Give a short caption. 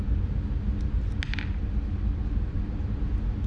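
Steady low rumbling hum with a few faint steady tones, broken by scattered light clicks and short scrapes of a small hex driver and metal brushless-motor parts being handled.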